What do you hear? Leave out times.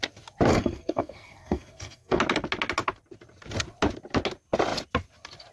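Hammer knocking on the wooden window-sash frame.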